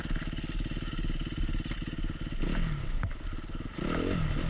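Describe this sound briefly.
Suzuki RM-Z250 four-stroke dirt bike engine revving in repeated surges, pitch climbing and dropping, while the bike pushes through brush with branches scraping and clattering against it.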